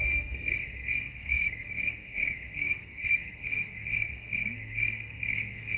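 Cricket chirping steadily at an even pace, about two to three chirps a second, over a faint low hum.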